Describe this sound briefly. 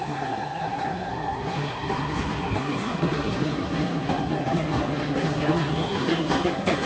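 R160 subway train pulling out and accelerating away.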